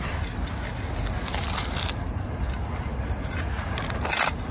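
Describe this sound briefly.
Small hand tool scraping and poking in soil, with scattered short scrapes and clicks.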